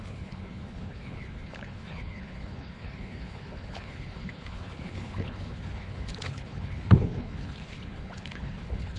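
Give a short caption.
Kayak paddling: the paddle blades dipping and pulling through calm water covered in floating leaves, with small splashes and light clicks between strokes.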